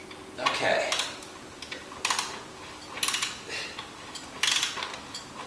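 Ratcheting wrench on a spark plug of a Rotax 377 engine, clicking in short rattling bursts about once a second as it is swung back and forth while the plug is tightened.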